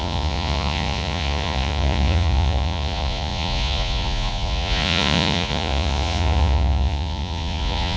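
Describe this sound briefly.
Honda Monkey 125's single-cylinder four-stroke engine running steadily under way on a rough dirt track, mixed with tyre and wind noise.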